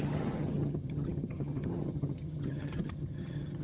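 Wind buffeting the camera microphone: a loud, steady low rumble, with a few light knocks about a second and a half and two and a half seconds in.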